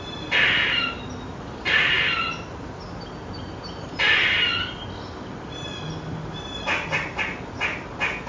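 Eastern gray squirrel alarm calling: three harsh, drawn-out calls spaced a second or two apart, then, about six and a half seconds in, a quick run of short barks about three to four a second.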